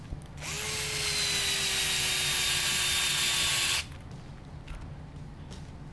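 Electric power screwdriver running for about three seconds with a steady whine, then cutting off suddenly, driving screws into the diff cup of an RC buggy differential.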